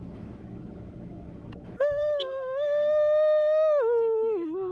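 Low restaurant room noise, then about two seconds in a person's voice cuts in with a loud, long held high note. It steps down and wavers lower about two seconds later, then settles on a held note again.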